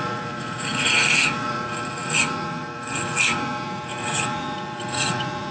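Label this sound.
hair clippers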